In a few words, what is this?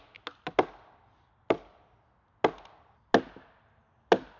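axe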